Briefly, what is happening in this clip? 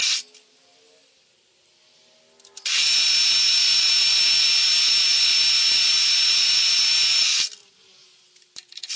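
Milling machine spindle running with a drill bit cutting a hole into a casting.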